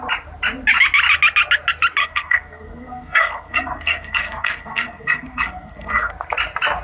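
Black francolin (black partridge) calling in a rapid run of short chirps, about seven a second, pausing briefly before the middle. A single sharp click about halfway through is the loudest sound.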